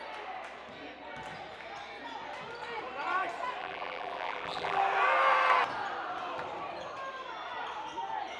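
A basketball dribbling and bouncing on a hardwood gym floor, with players and spectators calling out. The voices are loudest about four and a half to five and a half seconds in.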